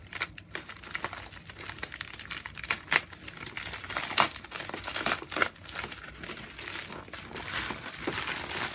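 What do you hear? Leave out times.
A padded USPS Priority Mail envelope crinkling and rustling as it is handled and torn open, with irregular sharp crackles and a few louder snaps.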